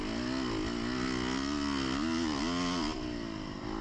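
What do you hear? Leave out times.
Dirt bike engine heard onboard while riding a motocross track, revving up and easing off over and over.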